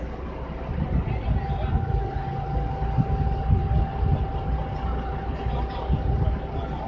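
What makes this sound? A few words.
crane engine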